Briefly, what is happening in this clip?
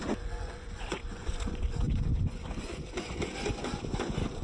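RC crawler's electric motor and gearbox whining as it drives, with rapid clicks and crunches of stones under its tyres.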